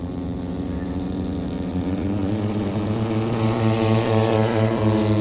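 The twin engines of a C-47-type aircraft running up to full power on the takeoff roll, rising in pitch and getting louder as it accelerates past, loudest a little past the middle.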